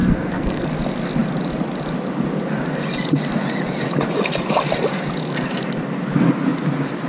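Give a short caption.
Shimano Stradic CI4+ spinning reel being cranked while a bass is fighting on the line: a steady soft winding hiss, broken by a few sharp handling knocks.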